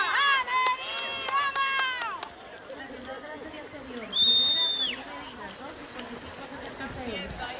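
High-pitched shouts of encouragement from spectators for the first two seconds or so, then lower background chatter. About halfway through there is a short, steady, high tone like a whistle.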